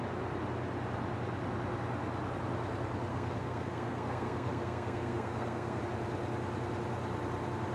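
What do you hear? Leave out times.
Diesel engines of parked fire trucks idling, a steady low rumble with a constant hum.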